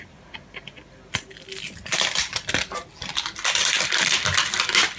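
Plastic wrapping crinkling and tearing, with many small sharp clicks, as a metal trading-card ball tin is unwrapped and opened. It is sparse at first and becomes a dense crackle after about a second and a half.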